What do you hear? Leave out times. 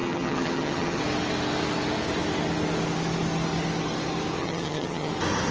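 Diesel farm tractor running steadily under load as it pulls a round baler through the windrows.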